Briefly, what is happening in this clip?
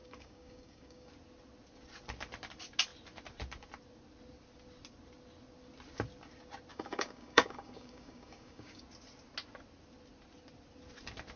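Scattered clicks, knocks and metallic clinks from fitting a kitchen kickboard: the board knocking against cabinet legs and tile, and small metal plinth clips being handled.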